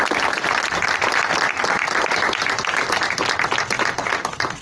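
Audience applause, a dense clatter of many hands clapping that dies away near the end.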